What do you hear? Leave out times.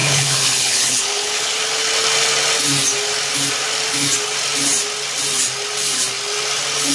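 Corded angle grinder with a flap disc switched on and grinding down a fiberglass and filler repair on a golf cart's front body panel. The motor's whine sags and recovers over and over as the disc bites into the material, with a steady rasping hiss from the abrasive.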